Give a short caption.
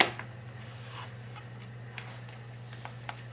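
A toddler handling a large cardboard board book on the floor.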